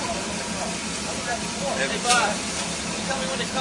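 Jeep Wrangler engine running at low crawling speed over rock, under faint voices. A single sharp knock comes a little before the end.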